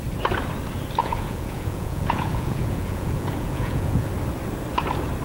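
Tennis ball struck back and forth with rackets in a rally: a handful of sharp pocks at uneven intervals, four of them clear and a few fainter, over a low steady hum.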